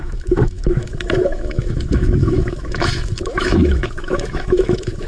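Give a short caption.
Seawater gurgling and sloshing around a submerged action camera, muffled as heard underwater.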